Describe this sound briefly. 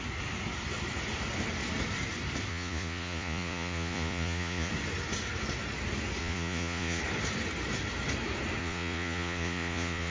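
FS Gr 740 steam locomotive passing, its exhaust beating in an even rhythm.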